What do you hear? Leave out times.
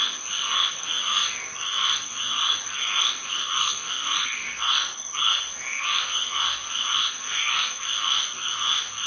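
Chorus of frogs calling.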